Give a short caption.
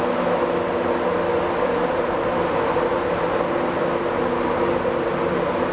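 Electric intercity train pulling away from a station platform.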